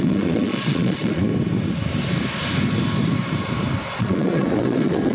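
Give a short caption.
Airbus A320's twin IAE V2500 turbofan engines running at low taxi power while the jet turns around on the runway: a steady low rumble with a faint high whine over it.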